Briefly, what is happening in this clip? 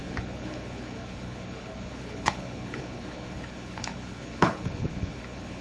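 A handful of short, sharp clicks from steel tweezers and a soldering iron tip against a circuit board as a bridge rectifier is desoldered and pulled out.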